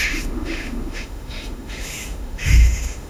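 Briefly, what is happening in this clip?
Stainless steel Syntesi double-edge safety razor with a Feather blade scraping through lathered stubble.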